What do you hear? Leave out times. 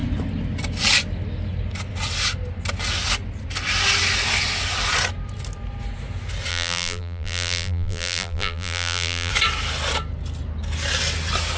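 A steel trowel scraping and spreading cement mortar in many short, irregular strokes, over a steady low hum.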